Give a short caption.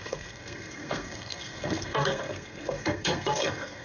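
Wooden spoon stirring thick, syrupy red onion jam in a stainless steel pot: irregular wet squelches and scrapes against the pot.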